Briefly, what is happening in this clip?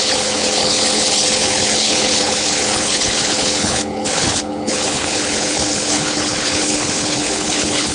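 Compressed-air spray gun hissing steadily as it blows cleaning liquid through a car AC evaporator core.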